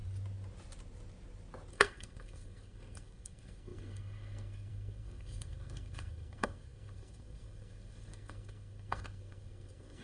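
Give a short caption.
Scattered small clicks and taps of metal hose clamps and a rubber intake coupler being worked by hand onto a scooter's throttle body.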